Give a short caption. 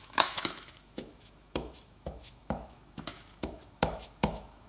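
A halved potato dabbed repeatedly onto a painted cotton tote bag for printing.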